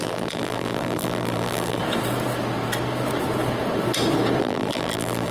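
About six light, irregular metal clicks from a screwdriver tip knocking against the gland plate and plunger rod of a Track C1 piston pump as gland packing is pressed down into the gland, over a low steady hum.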